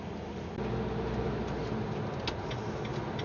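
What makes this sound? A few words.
motorhome engine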